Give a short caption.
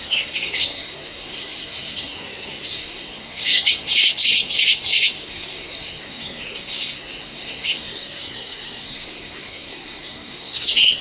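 Several small birds singing and calling: short chirps, whistled notes sliding up and down, and quick rattling trills, coming in scattered bouts over a faint steady hiss.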